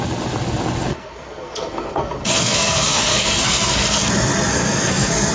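A pot of ramen noodles boiling on an electric stovetop, then, after a cut, a couple of light clicks and the kitchen faucet running into the sink, loudest for about two seconds before it settles to a lower, steady flow.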